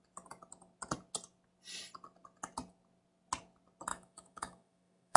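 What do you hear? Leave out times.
Typing on a computer keyboard: a quiet run of irregular key clicks.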